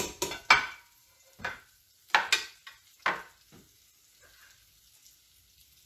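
A metal ladle scraping and knocking against a saucepan and bowl while soft grits are served out: a quick run of about five strokes, then a few scattered ones.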